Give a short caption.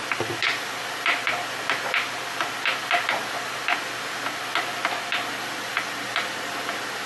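Kitchen food-preparation sounds.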